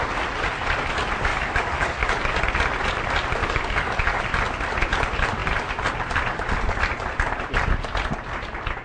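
Lecture audience applauding, a steady clapping that thins out near the end.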